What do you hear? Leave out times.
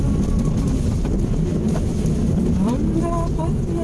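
Steady engine and road noise of a small Mitsubishi Mirage hatchback, heard inside the cabin while it drives along a wet road.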